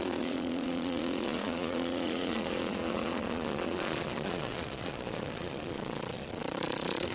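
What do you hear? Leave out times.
Dirt bike engine running under changing throttle while riding over sand, its pitch rising and falling with the revs, with rushing wind noise on the onboard microphone.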